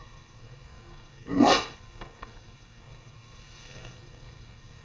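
Great Dane barking at fireworks: one bark about one and a half seconds in, and another at the very end.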